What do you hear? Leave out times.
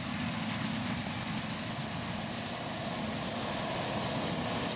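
Massey Ferguson 8740S tractor's six-cylinder diesel running steadily under load while it pulls a Massey Ferguson 2270XD large square baler working through straw, the baler's machinery adding a continuous mechanical clatter.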